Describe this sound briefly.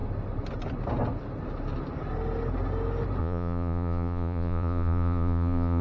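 1987 Dodge Raider's engine running under load, heard from inside the cab while the truck plows snow, with a few sharp clunks and knocks.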